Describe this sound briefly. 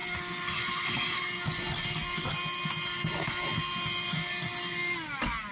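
Vacuum cleaner motor running steadily while its nozzle knocks against the parts inside the fuel tank access hatch, sucking up spilled diesel.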